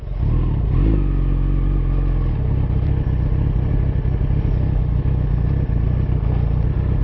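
Suzuki Hayabusa's inline-four engine under way: the engine note picks up about a second in, then runs steadily.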